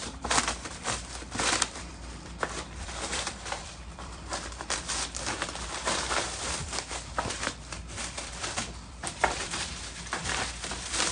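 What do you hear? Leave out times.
Plastic packaging crinkling and rustling as it is handled, in irregular bursts.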